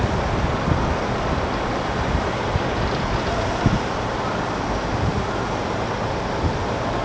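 Wind buffeting the microphone: a steady rushing noise with uneven low rumbles.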